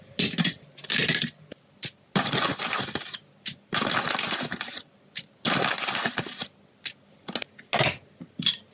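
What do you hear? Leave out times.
Liquid pouring from a Moccamaster coffee maker's glass carafe into a steel kitchen sink, and the carafe being filled with water and poured into the coffee maker.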